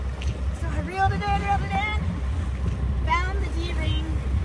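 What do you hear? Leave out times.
A woman talking over the steady low rumble of a motor yacht under way, its engines and wake running underneath the whole time.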